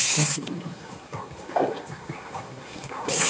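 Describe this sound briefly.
Fishing reel's drag buzzing in two long runs as a hooked fish pulls line against the bent rod.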